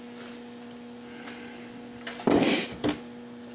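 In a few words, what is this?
metal casting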